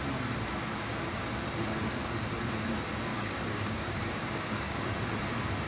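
Onefinity CNC router running with its spindle and dust-boot extraction on: a steady, even rushing noise with no pauses or changes.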